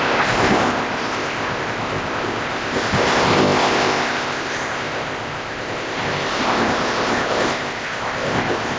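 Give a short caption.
Sea waves breaking and washing on the shore.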